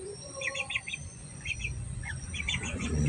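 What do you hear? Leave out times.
Bantam chickens clucking and pecking at feed, with scattered short calls and clicks.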